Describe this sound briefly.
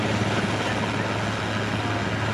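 Airbus AS332 Super Puma helicopter hovering low: its rotors and twin turbine engines run steadily with a loud, even drone over a constant low hum.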